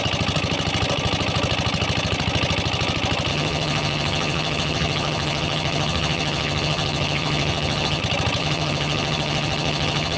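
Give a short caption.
Pump engine running steadily at a constant speed, driving high-pressure hoses that jet water onto the sand, with the spray hissing alongside.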